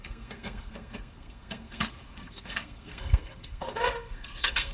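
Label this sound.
mailbox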